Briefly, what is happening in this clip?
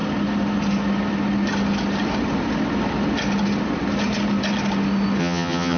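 Automated side-loader garbage truck lifting a recycling cart with its arm and dumping it into the hopper: engine and hydraulics running with a steady hum, and scattered knocks and clatter as the cart is emptied.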